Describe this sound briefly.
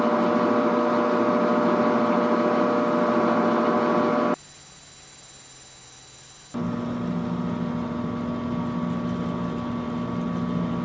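Grizzly G0750G metal lathe running steadily while a carbide insert turns down a long steel rebar rod, a steady whine of motor and gears over the cutting noise.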